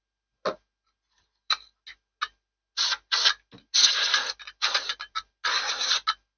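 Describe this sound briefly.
A small brush scrubbing at a preset potentiometer on a monitor's circuit board to clean off residue: many short scratchy strokes.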